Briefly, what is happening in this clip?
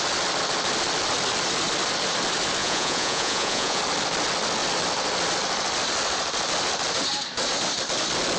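Massed automatic gunfire from several machine guns firing at once, so loud and dense that the shots run together into one continuous din.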